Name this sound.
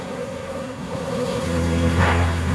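excavator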